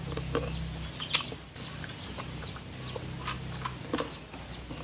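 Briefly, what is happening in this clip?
Small birds chirping repeatedly, short high calls with some downward-sweeping notes, along with a few faint clicks.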